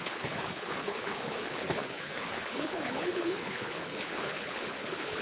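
Steady hiss of rain, with a faint distant voice about halfway through.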